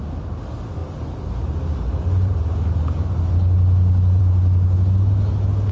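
Low steady drone of a cruise boat's engine under a haze of wind and water noise, growing louder about two seconds in.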